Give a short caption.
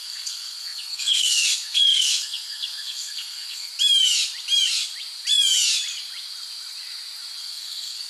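Wild birds calling and chirping over a steady high-pitched hiss.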